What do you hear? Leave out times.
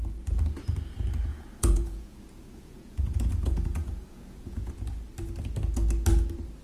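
Typing on a computer keyboard: irregular bursts of keystrokes with short pauses between them.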